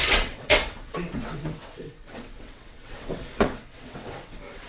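Cardboard box and packaging being handled: a loud scrape at the start, then rustling with a couple of sharp knocks.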